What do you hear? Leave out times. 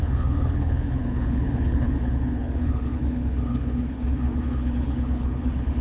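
A heavy vehicle's engine running and revving up and down.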